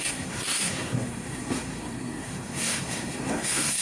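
A few brief rustling and scraping noises of kitchen handling. The loudest comes about half a second in, and a small cluster follows near the end.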